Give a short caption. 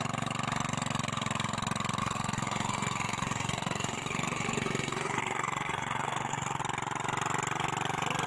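Small single-cylinder engine of a mini rotary cultivator running steadily while its tines churn the ground. The engine is smoking heavily, which the owners put down to worn, loose piston rings.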